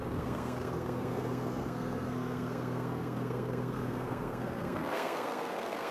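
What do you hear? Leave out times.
A small plane's engine and propeller drone steadily, heard from inside the cabin.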